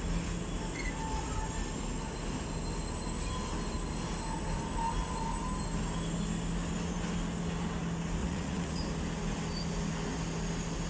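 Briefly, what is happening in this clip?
Freight train of open coal wagons rolling past with a steady low hum.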